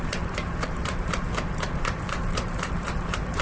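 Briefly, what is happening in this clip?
Tarot deck being shuffled by hand: a fast, dense run of card clicks, with two short lulls.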